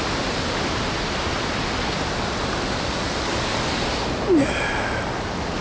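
Shallow creek water rushing steadily over rocks, with one brief, short sound about four seconds in.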